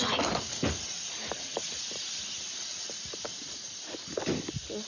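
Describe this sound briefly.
Handling noise from a phone being carried and moved about: rustling and scattered knocks.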